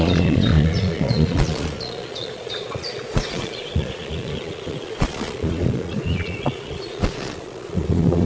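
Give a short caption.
Wild birds chirping and calling in short, varied high phrases.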